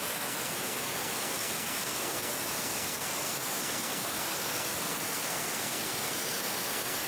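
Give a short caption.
Waterjet cutter's high-pressure jet starting a cut into a 135 mm thick aluminium-alloy block.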